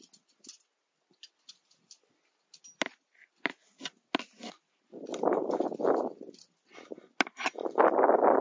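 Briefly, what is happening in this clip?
A climber's breathing under effort.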